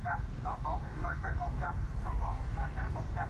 Speech > Solo speech
Nón Bảo Hiển Ba Cái Một Trăm
Man sell helmet say 'Nón bảo hiểm ba cái một trăm, xả hàng luôn bà con ơi'. Record use iPhone 7 Plus smart phone 2025.10.18 16:38
sell, business, viet, male